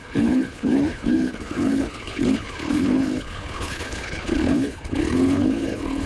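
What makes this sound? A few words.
motorcycle engine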